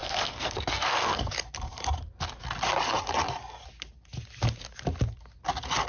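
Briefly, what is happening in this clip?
Wrapping torn off a cardboard trading-card hobby box.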